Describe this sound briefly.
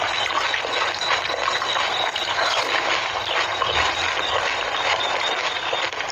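Close-miked ASMR eating: crunching and chewing of crisp panipuri shells and raw green chillies, a dense run of crackles that goes on without a break.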